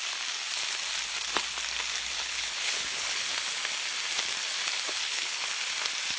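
Marinated spatchcocked quails sizzling skin-side down on a hot plancha as they brown: a steady frying hiss with scattered sharp pops and crackles.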